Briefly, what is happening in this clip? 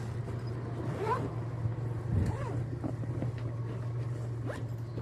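Zipper on an insulated delivery bag being pulled along in several short strokes, over a steady low hum.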